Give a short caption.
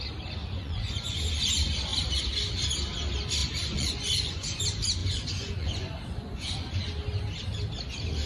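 Many small birds chirping continuously, with quick overlapping chirps, over a steady low rumble.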